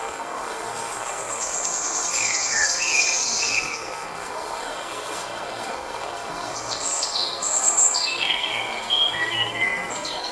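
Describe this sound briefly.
Outdoor ambience.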